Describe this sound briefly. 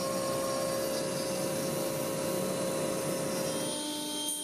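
X-Carve CNC router spindle running steadily while milling step grooves into a spruce block, a constant whine over cutting noise.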